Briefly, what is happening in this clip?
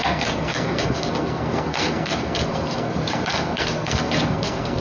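A deck of tarot cards being shuffled by hand: a run of light, irregular card clicks with a few soft sliding swishes.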